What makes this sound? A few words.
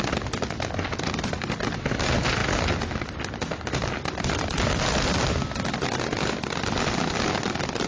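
fireworks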